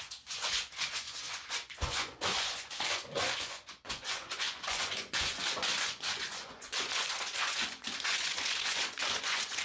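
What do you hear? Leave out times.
Empty plastic water bottles being crushed under bare feet: a dense, continuous crackling and crinkling of thin plastic, with a few low thuds along the way.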